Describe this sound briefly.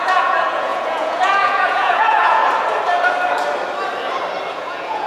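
Voices shouting across a large echoing sports hall during an amateur boxing bout.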